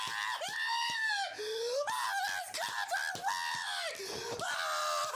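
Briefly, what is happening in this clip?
A person screaming in frustration, wordless and high-pitched, after a rejected login code.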